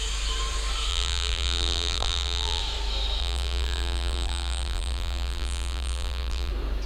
vianden, adventurepark, indian forest
Walking in the forest. Following a strange sound that is effected by people that glide downhill though the trees attached on steel ropes. Finally meeting a group of three horse riders that pass by. A generator noise in the distance.
Vianden, Abenteuerpark, Indian Forest
Spaziergang im Wald. Einem sonderbaren Geräusch folgend, das von Menschen verursacht wird, die an Stahlseilen abwärts durch die Bäume gleiten. Schließlich eine Begegnung mit drei Reitern. Das Gräusch eines Genrators in der Ferne.
Vianden, parc d'aventure, forêt indienne
Marche en forêt. À la suite d’un son étrange fait par des gens qui glissent en descendant à travers les arbres attachés à des cordes métalliques. Enfin, rencontre avec un groupe de trois cavaliers qui passent. Le bruit d’un générateur dans le lointain
Project - Klangraum Our - topographic field recordings, sound objects and social ambiences
Vianden, Luxembourg, 4 August 2011